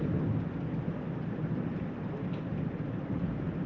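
Steady low rumbling background noise with no distinct events, in a pause between a preacher's sentences over a microphone.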